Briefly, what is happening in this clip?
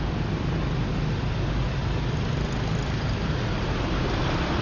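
Steady road and wind noise from a motorbike riding in street traffic, with engines running underneath.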